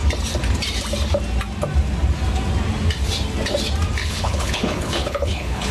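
Wooden pestle knocking and grinding in a large wooden mortar, with a metal spoon clinking against it: irregular knocks several times a second over a steady low hum.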